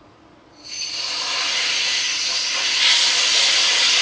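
Aerosol spray can hissing in one continuous burst of about three and a half seconds, starting a little over half a second in and cutting off sharply.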